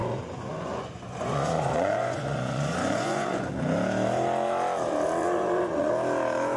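Formula Offroad buggy's engine revving hard under load as it climbs a steep sand hill. Its pitch keeps rising and falling, with a big surge of revs about a second in.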